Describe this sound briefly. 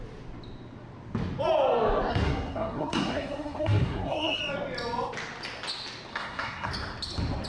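A basketball bouncing on a hardwood indoor court.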